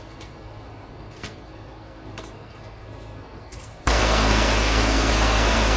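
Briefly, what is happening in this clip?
Trane 8.5-ton package heat pump running: a steady machine hum.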